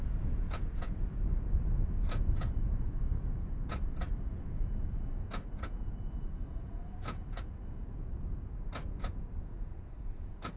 parking meter broken down. coin slot opening and closing continuously.